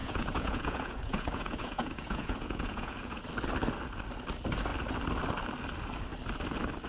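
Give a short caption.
Mountain bike riding down a rocky dirt trail: wind buffeting the microphone over the tyres and the rattle of the bike, with frequent small knocks.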